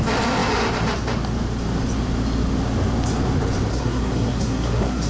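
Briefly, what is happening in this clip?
Bombardier T1 subway train running at speed through a tunnel, heard from inside the car: a steady loud rumble of wheels on rail.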